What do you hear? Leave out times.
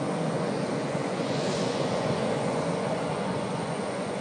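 Jet airliner engine noise: a steady rumble with a thin, constant high whine over it.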